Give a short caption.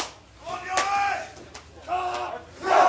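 Two sharp slaps.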